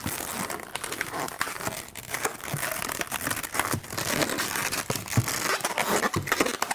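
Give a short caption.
Latex twisting balloons being handled, twisted and wrapped by hand, rubbing against each other and the hands in a continuous crinkling rub scattered with many small clicks.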